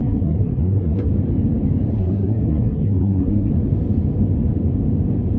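Jet airliner cabin noise in flight: the steady low rumble of the engines and rushing air heard from a passenger seat by the wing.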